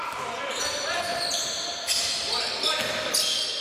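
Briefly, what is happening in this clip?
Basketball bouncing on a hardwood court, with players' shouts and sneaker noise echoing through a large sports hall.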